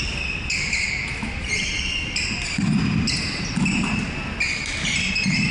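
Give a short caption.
Court shoes squeaking on a wooden sports-hall floor: a run of short, high squeaks.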